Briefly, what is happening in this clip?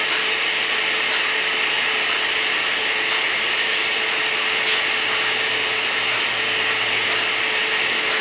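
Bristle paintbrush rubbing acrylic paint onto a stretched canvas, over a steady hiss and a faint steady hum.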